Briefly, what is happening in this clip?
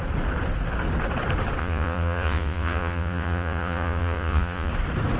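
Wind buffeting the microphone of a helmet-mounted camera while a mountain bike rolls along a dirt track, with steady tyre and trail noise and a few short clicks from the bike and ground.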